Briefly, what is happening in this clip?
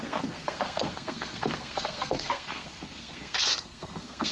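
Horse hooves clopping irregularly on a street.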